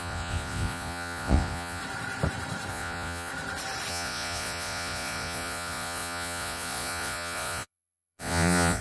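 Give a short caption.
A sawmill band saw runs steadily with a constant high whine as its blade rips through a log being fed along the table.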